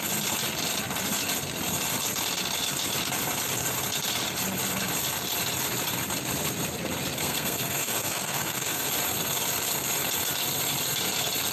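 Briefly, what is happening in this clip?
Shopping cart rolling over a tiled supermarket floor.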